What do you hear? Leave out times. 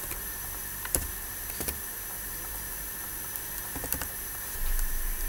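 Computer keyboard keys clicking as a word is typed, scattered keystrokes over a low steady hum.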